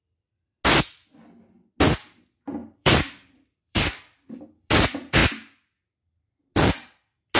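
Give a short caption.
Compressed-air blow gun on a coiled hose fired in short, sharp blasts, about twenty in all.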